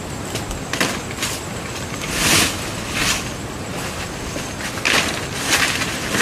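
Rustling and crackling of dry leaves and twigs as a person moves through undergrowth and handles dry sticks, with a sharp crack about five seconds in.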